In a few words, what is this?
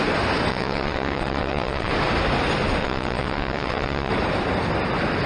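ocean waves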